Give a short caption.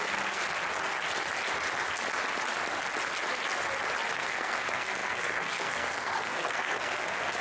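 Audience applauding steadily.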